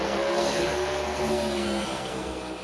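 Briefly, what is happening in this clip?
Drag racing cars accelerating hard down the strip at full throttle, the engine note climbing in pitch.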